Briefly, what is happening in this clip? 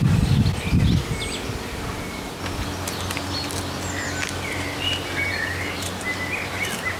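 Outdoor garden ambience: small birds chirping on and off over a steady low hum.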